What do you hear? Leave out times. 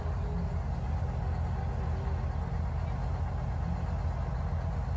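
Diesel truck engine idling, played loud through a concert sound system: a steady low rumble.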